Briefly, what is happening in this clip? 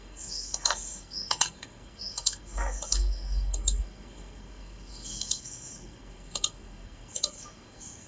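Computer mouse clicking: about a dozen short clicks at irregular intervals, the pace of picking objects one at a time in a CAD program.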